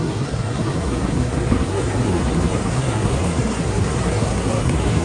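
Fast mountain river rushing over rapids and rocks: a loud, steady wash of whitewater.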